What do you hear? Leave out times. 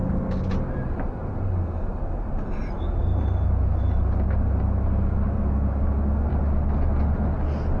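Scania K124 360 coach's six-cylinder diesel engine and road noise heard from the driver's cab while driving.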